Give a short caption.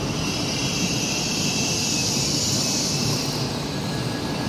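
A high-speed train standing at the platform, its onboard equipment running with a steady mechanical noise.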